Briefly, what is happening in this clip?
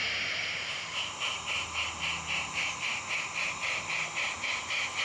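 Garden-railway model steam locomotive: a steady steam hiss.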